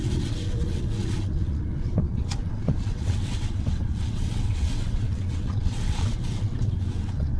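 Steady low hum of a car idling, heard from inside the cabin, with a few faint clicks of chewing.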